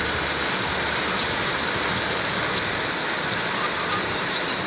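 Heavy rain falling steadily, heard from inside a car through the windshield. A short, faint high tick repeats about every second and a half.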